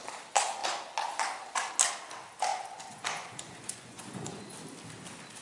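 A pony's hoofbeats as it canters and jumps a showjumping course: a run of sharp, uneven beats over about the first three seconds, then softer.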